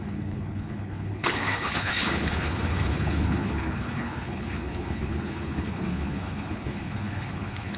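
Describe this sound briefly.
A 2018 Chevrolet Tahoe's V8 is remote-started from the key fob.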